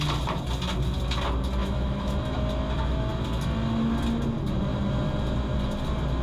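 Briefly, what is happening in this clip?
A VW Lupo GTI race car's 1.6-litre four-cylinder engine heard from inside the stripped cabin, running hard and rising and falling in pitch through corners under road and wind noise.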